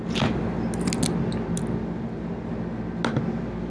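Several clicks of a computer's mouse and keys against faint room hiss: a sharp click about half a second in, a quick run of lighter clicks about a second in, then two more sharp clicks near the end.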